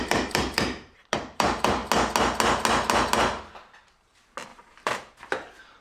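Rapid hammer blows, about five a second, in two runs with a short break between them, then a few weaker taps later on: a part being driven into a Simson engine case.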